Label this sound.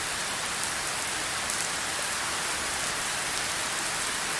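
rain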